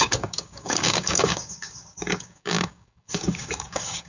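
Irregular clicks, knocks and rattles of a Mini Cooper's metal seat rail mechanism and plastic seat trim being handled by hand.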